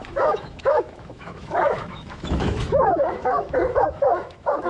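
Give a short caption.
A mob of hoggets (young sheep) bleating with wavering, quavering calls, with dogs barking among them.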